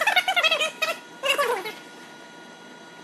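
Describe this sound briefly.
Sped-up speech: a man's voice fast-forwarded into high, squeaky chatter that comes in three short bursts.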